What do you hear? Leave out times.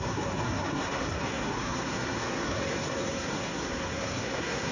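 Homemade jet engine running on a test stand during its first hot-fire test: a steady, loud rush with a faint whine that holds at about one pitch and wavers slightly.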